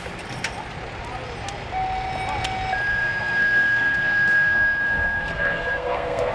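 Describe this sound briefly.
Fire engine pulling up: its engine note drops as the truck slows.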